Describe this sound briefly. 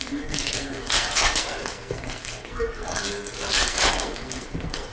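Foil trading-card pack wrappers being torn open and crinkled.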